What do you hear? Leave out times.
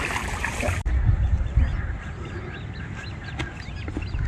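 Birds calling around a pond, many short chirps over a low rumble of wind on the microphone.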